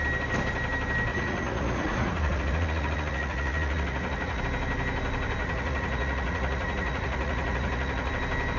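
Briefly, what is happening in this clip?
Autocar Xpeditor roll-off truck running at idle with a steady high whine from its hydraulics as the truck-mounted knuckle-boom crane folds down into its stowed position.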